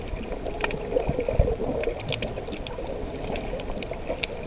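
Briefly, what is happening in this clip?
Muffled underwater water noise picked up by a camera in a waterproof housing just below the surface: sloshing and gurgling, with many scattered faint sharp clicks.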